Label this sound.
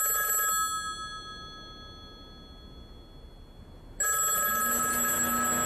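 telephone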